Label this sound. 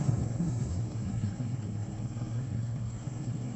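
engine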